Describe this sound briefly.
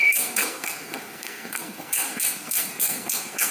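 Young lamb sucking milk from a bottle teat.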